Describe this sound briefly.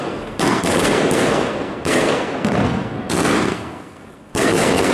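Evolution Fireworks Euphoria 100-shot cake firing.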